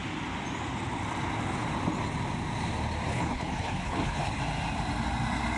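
Marcopolo G7 diesel coach running steadily as it pulls past at low speed and drives away, engine rumble mixed with road noise.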